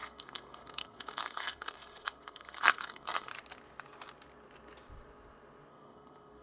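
Foil wrapper of a Topps Update baseball card pack crinkling and tearing as it is ripped open and peeled off the cards. A quick run of crackles, loudest about three seconds in, dying away after about four seconds.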